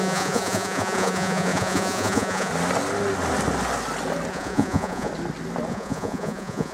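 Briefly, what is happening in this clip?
Lada Niva's engine revving hard over and over, its pitch rising and falling, as the wheels spin and churn through thick swamp mud.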